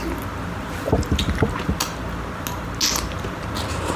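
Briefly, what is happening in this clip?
Close-up mouth sounds of eating instant noodles: slurping and chewing with small wet clicks.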